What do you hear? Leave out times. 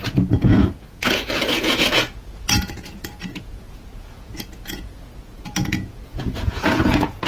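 Close-up handling sounds: irregular taps, clicks and scrapes as plastic toy cars and small decorations are handled and set against a glass baking dish, with short rustling stretches in between.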